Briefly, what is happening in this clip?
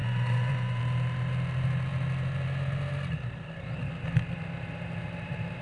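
Yamaha Virago XV535 motorcycle's air-cooled V-twin engine running while riding.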